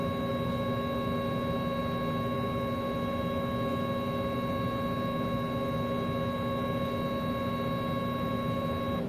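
Electric motor spinning a ball-chain kinetic sculpture: a steady electric whine over a low hum. The higher part of the whine cuts off abruptly about eight and a half seconds in, while the low hum carries on.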